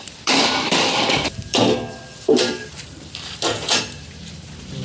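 A handful of sharp metal knocks and clanks from steel box-section tubes, spread unevenly, each trailing off briefly.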